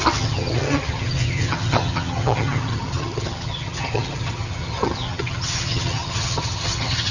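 Chickens clucking in the background over a steady low hum, with a short stretch of dry scratching through hair about five and a half seconds in.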